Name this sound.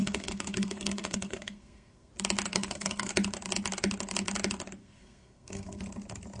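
mechanical keyboard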